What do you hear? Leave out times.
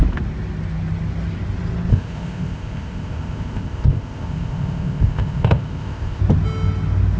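Mercedes-Benz SL550's power retractable hardtop mechanism running.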